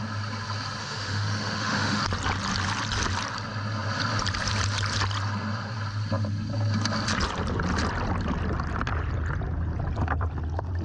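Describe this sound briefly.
Water rushing and gurgling over a camera on a scallop dredge as the dredge is towed through the surface and down into the sea, with a steady low hum underneath.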